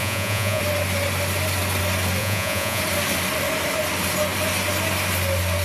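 Engine of a tracked home-moving crawler running steadily as it turns and moves a manufactured home section. A low hum carries through, with a higher wavering whine above it.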